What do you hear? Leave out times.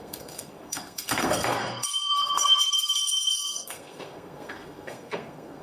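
A handheld tube cutter rasping as it turns around a metal tube.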